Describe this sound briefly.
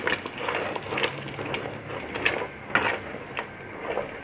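A spoon stirring thick, nearly set red grape jam in a large metal pot: light, irregular taps and scrapes against the pot.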